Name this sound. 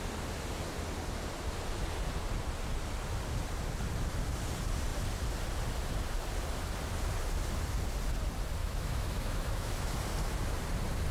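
wind and surf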